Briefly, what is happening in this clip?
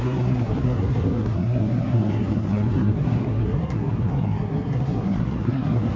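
Late model stock car V8 engine running steadily at low revs, a deep even note with no revving.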